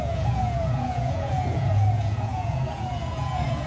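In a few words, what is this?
siren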